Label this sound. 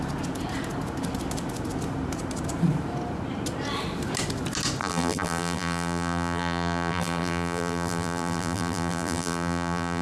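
handling noise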